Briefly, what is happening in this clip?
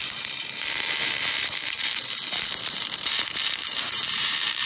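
The welding arc of an automatic MIG seam welder crackles and buzzes as the torch welds a seam of corrugated sheet. It runs with a few brief dips in level.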